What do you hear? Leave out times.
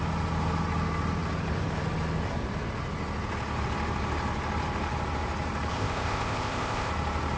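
Sonalika DI 47 RX tractor's diesel engine running steadily under way, heard from the driver's seat.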